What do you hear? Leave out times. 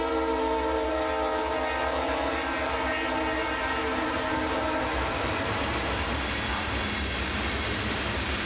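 Multi-chime air horn of a CSX diesel freight locomotive blowing as it passes close by.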